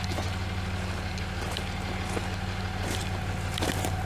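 Dodge Ram 3500 pickup truck idling steadily, with a few scattered crunches and clicks of footsteps on dry dirt.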